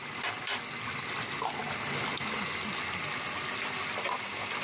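Thick potato curry gravy simmering in a pan, bubbling steadily, with a few short, sharp pops as bubbles burst.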